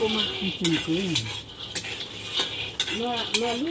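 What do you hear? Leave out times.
Metal ladle scraping and stirring beans dry-roasting in a wok, with many short clinks and scrapes.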